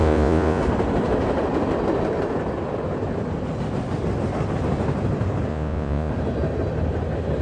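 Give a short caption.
Freight cars of a long mixed manifest train rolling past close by: a continuous rumble and clatter of steel wheels on the rails, swelling and easing as the cars go by.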